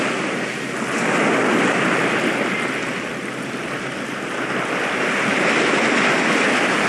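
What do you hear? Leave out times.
Ocean surf.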